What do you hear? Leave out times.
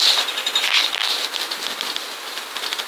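Taps on a tablet's on-screen keyboard: a few scattered taps.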